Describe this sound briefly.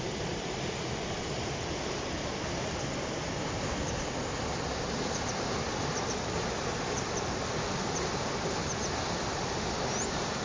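Water rushing steadily out of a small dam's spillway and churning into the pool below.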